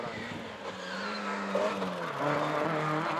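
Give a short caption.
Rally car engine revving hard through corners, its pitch climbing and dropping with throttle and gear changes, with some tyre and gravel noise; the sound breaks off abruptly a few times where separate passes are joined.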